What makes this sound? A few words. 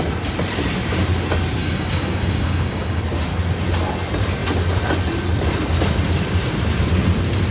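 freight train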